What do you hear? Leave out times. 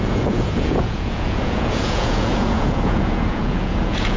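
Outdoor street noise: steady road traffic with a continuous low hum.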